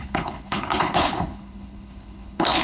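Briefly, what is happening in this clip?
Scattered light clicks and taps of bolts, nuts and a plastic LinQ bracket being handled and fitted onto a snowmobile fuel caddy by hand.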